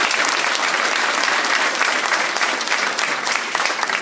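An audience applauding, a dense patter of many hands clapping that begins to thin near the end.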